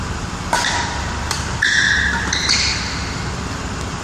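Badminton rally: sharp racket strikes on the shuttlecock and short high squeaks of court shoes, a cluster of them from under a second to about three seconds in. The loudest crack comes near two seconds in and is followed by a squeal lasting over half a second.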